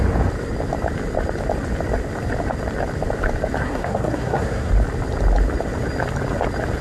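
Liquid bubbling at a boil: a dense, irregular run of small pops and blips.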